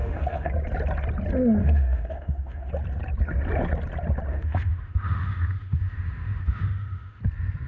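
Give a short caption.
Stream water rushing and gurgling, heard through a camera held underwater among the stream-bed stones, with a heavy low rumble.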